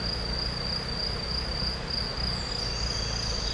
Zona Turro, Muggio, Svizzera - S. Giovanni - Muggio, Switzerland
This soundscape was recorded next to the Breggia river in Valle di Muggio (Ticino, Switzerland), in the evening.
Bird's songs, crickets, insects, river.
It is a binaural recording, headphones are recommended.
Summer Solstice June 21, 2021